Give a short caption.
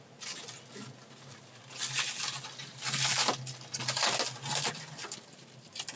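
Light handling sounds.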